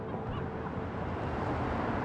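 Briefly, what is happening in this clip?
Street traffic noise.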